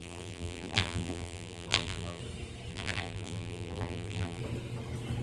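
Short wet smacking clicks, roughly one a second with a small cluster a little after the middle, from a mother dog and her week-old nursing puppies, over a steady low hum.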